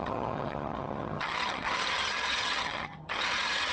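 Corded electric impact wrench hammering on an 18 mm lower strut bolt in two loud bursts. The first starts about one and a half seconds in, and a short break comes before the second. The bolt is too tight to break loose.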